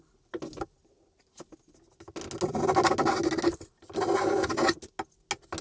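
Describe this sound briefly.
Hand planes cutting beech, a series of scraping strokes as the blade lifts shavings.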